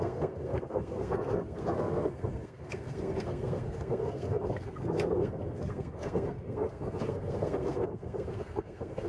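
Wind buffeting the microphone over water washing and splashing along the hull of a small sailing duck punt, in uneven gusts.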